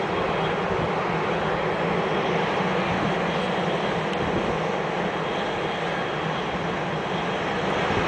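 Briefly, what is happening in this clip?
Boeing 737-800 airliner taxiing at a distance, its CFM56-7B turbofan engines running steadily at low power with a faint high whine.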